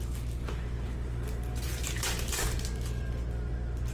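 Foil wrapper of a Topps Chrome baseball card pack crinkling as it is torn open and the cards are pulled out, in a few short rustles, the loudest two about two seconds in. A steady low electrical hum runs underneath.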